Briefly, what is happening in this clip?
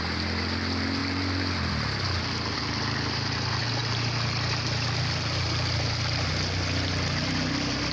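Water trickling and running steadily through rice-paddy irrigation channels.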